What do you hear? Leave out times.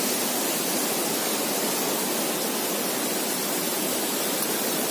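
Steady rushing of water from a river waterfall tumbling over rock, an even hiss with no breaks.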